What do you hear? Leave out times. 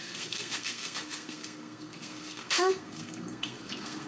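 Plastic air-pillow packing being torn and crinkled by hand, a faint rustling, while a baby laughs.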